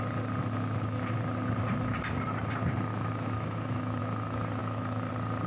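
Hitachi EX200 hydraulic excavator's diesel engine running steadily, with a few faint knocks and one sharper, louder knock near the end.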